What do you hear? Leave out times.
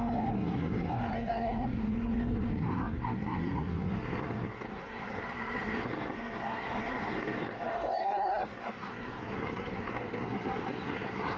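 Side-by-side dune buggy's engine running under way. Its pitch sinks slowly.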